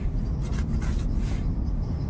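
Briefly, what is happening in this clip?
Several irregular rubbing or scraping strokes from hands working at something on the ground, over a steady low rumble.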